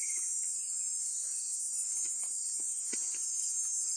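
Steady, high-pitched chorus of insects shrilling in hot bushveld, with a falling whistled call near the start and a few faint clicks.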